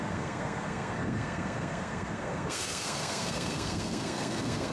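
Kintetsu Minami-Osaka Line train running at the station with a steady low rumble. About halfway through a sudden loud hiss begins and keeps on.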